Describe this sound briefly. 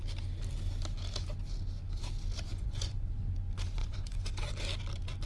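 Foil Pokémon Scarlet ex booster packs crinkling and rustling as hands dig through the cardboard booster box, a run of short crackles and scrapes.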